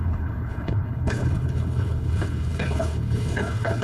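Clear plastic wrapping crinkling and rustling as a boxed motorcycle alloy wheel is handled, with a few light knocks and a short squeak near the end. A steady low hum runs underneath.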